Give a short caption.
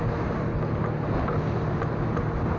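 Suzuki outboard motor running steadily as an inflatable boat moves over choppy sea, with the hull slapping on the waves now and then and wind buffeting the microphone.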